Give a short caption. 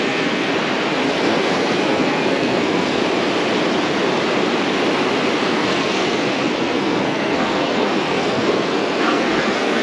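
Ocean surf breaking and washing up the sand in a steady, continuous rush.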